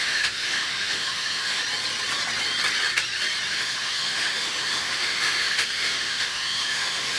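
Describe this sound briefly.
Electric slot car running laps around a plastic track: a steady mechanical whirring and rattling that starts abruptly.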